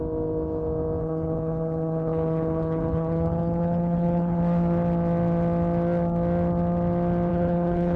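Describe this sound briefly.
Yamaha MT-09's three-cylinder engine running through a Yoshimura R55 slip-on exhaust, its note rising slowly as the bike pulls.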